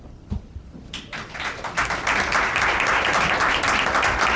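Audience applauding, starting about a second in and swelling to full, steady clapping.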